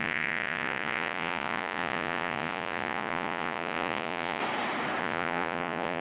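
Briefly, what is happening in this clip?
Traffic passing on a busy street.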